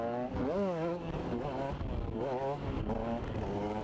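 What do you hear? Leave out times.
KTM supermoto motorcycle engine revving up and down with rising and falling pitch as the bike pulls away and lifts its front wheel.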